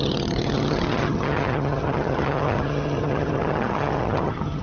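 Vespa S125 scooter on the move, its single-cylinder four-stroke engine running steadily, with wind rushing over the camera microphone.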